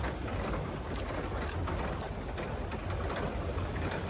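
Ford 4x4 driving slowly over a rough dirt track: a steady low rumble with scattered knocks and rattles as it goes over the bumps, the loudest about three seconds in.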